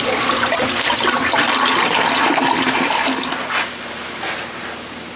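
Toilet flushing, the rush of water dying away about four seconds in, with a couple of light knocks.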